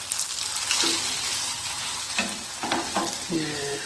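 Hot oil sizzling steadily under a thick egg-and-vegetable omelette frying in a nonstick pan, with a few short scrapes and knocks of a wooden spatula pressing it in the second half.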